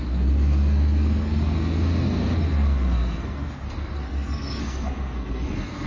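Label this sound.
garbage truck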